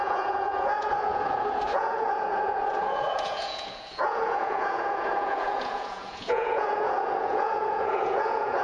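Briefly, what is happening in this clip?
Many dogs barking and yipping together in a continuous din.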